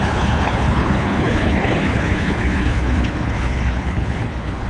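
A car driving past, its engine and tyre noise swelling and then fading away.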